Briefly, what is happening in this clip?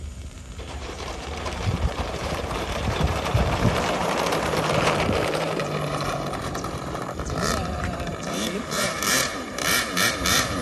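OS .46 two-stroke nitro glow engine with a tuned pipe on an RC model plane, running at low throttle after landing. It grows louder, gives a few quick throttle blips, and idles steadily while taxiing.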